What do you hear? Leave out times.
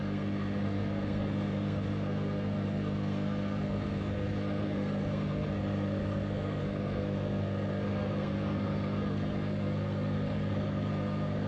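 Motorcycle engine running under way.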